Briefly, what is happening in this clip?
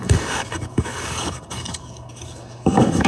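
Scraping and rubbing on a wooden cigar box as its sealed lid is worked open, with sharp wooden clicks and knocks.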